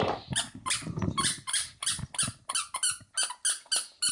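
Plush squeaky dog toy squeaking over and over as a small dog chews it, quick regular squeaks about three a second.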